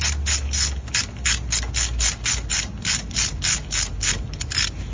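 Hand ratchet clicking rapidly and evenly, about five clicks a second, while a spark plug is turned on a socket and extension. The clicks stop shortly before the end.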